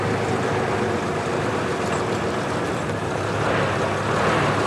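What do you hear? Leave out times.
Vintage Maudslay diesel lorry engines running steadily as the lorries move slowly at low speed.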